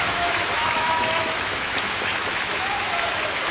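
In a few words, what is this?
audience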